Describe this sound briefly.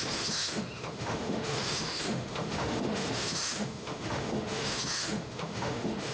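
Double-roll-film pouch packing machine running in a steady cycle.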